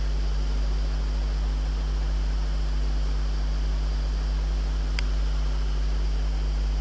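Steady low electrical hum and hiss in the background of the recording, with one short click about five seconds in.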